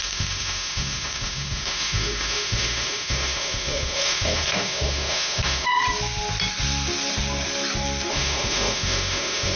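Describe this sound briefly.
Chopped spinach leaves sizzling in hot oil with tempered mustard seeds in a metal kadai while being stirred with a spoon, with a few sharp clinks and scrapes of the spoon against the pan.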